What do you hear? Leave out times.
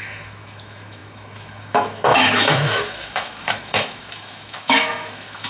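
A wooden spatula knocks and scrapes against a nonstick frying pan as a shallow-fried flatbread is moved and turned, with a light frying sizzle underneath.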